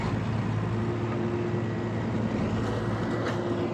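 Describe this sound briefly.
Tractor engine running steadily while tilling a field, a low even hum.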